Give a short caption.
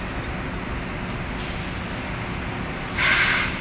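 Steady hum of the inclined belt conveyor carrying cement sacks, its motor giving a low even drone.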